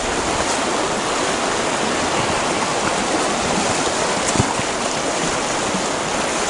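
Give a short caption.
Fast, shallow river rushing over a rocky bed, a steady rush of water.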